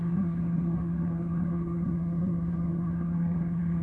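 A fishing boat's engine running steadily under way, an even hum that holds the same pitch throughout.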